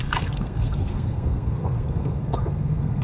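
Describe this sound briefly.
Water sloshing as a northern pike is lowered by hand into a lake and released.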